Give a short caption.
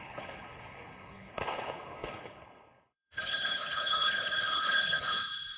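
A crash of noise dying away.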